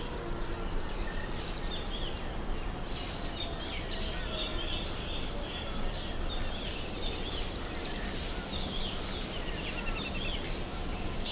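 Outdoor tropical ambience: several birds chirping and calling, some in quick rapid trills, over a faint steady background hiss.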